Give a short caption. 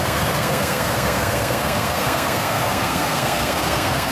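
Valley stream rushing over rocks.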